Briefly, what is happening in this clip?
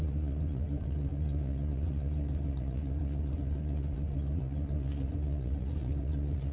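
Engine of a 1968 Dodge D300 tow truck running steadily.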